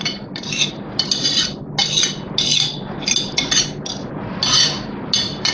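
Metal spoon scraping and clinking against a ceramic plate in a run of short, irregular strokes, about two or three a second, pushing chopped onion, green chilli and coriander off it into a bowl.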